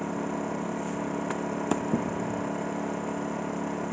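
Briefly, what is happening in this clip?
Small piston air compressor (air pump) for a foam generator running steadily at its lowest setting, a constant hum of even tones.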